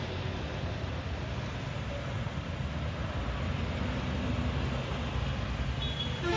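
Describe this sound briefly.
Road traffic noise.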